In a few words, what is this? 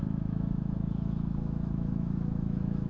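motorcycle engine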